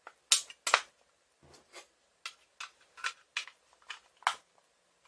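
About a dozen short plastic clicks and taps, irregularly spaced, the sharpest about half a second and a second in, as an AA battery is seated in a Jelly Comb wireless mouse and its plastic top shell is pressed back on.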